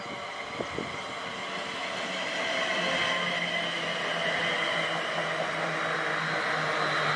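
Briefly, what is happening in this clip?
London Northwestern Railway Class 350 electric multiple unit running through the station at speed.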